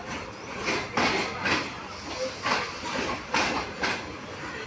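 Railway station platform noise: a steady hiss with irregular knocks and scuffs, about one every half second to a second.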